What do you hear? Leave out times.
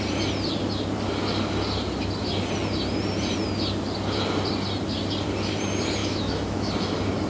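Sparrows chirping faintly, a steady run of short repeated chirps with an occasional swooping call, over a low steady hum.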